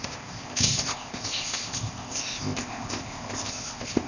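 Close-up eating sounds: chewing and gnawing meat off a grilled lamb rib, with soft wet mouth clicks and smacks. A louder smack or bite comes just over half a second in, and a smaller one near the end.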